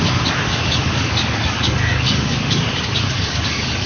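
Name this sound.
birds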